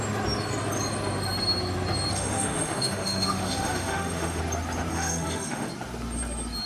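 Crawler bulldozer running under load as it pushes soil and brush with its blade: a steady low diesel engine sound with high squealing from the steel tracks coming and going over it.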